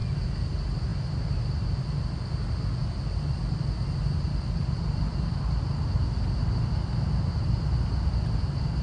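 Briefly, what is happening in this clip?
Insects droning steadily at a high pitch, over a low steady rumble.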